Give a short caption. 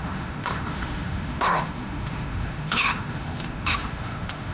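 Metal spatula and ladle scraping and clinking against an aluminium wok as chicken pieces are stirred in simmering sauce.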